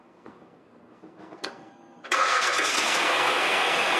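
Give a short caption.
A few light clicks and knocks.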